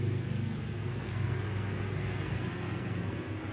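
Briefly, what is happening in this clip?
A kitten crunching dry cat food, under a steady low hum like a running engine.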